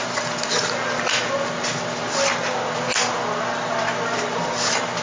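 Hockey trading cards handled and slid through the fingers: faint card slides with two sharp clicks, one a little over a second in and one about three seconds in.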